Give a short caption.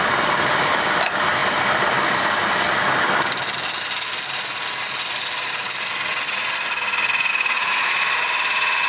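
Wood lathe running while a hand-held turning tool cuts into the spinning wooden blank, a steady scraping rush of the cut whose tone changes a few times as the tool moves along the work.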